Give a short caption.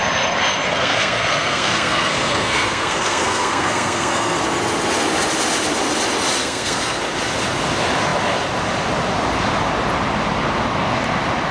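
Jet engines of an Airbus A330-300 airliner on final approach.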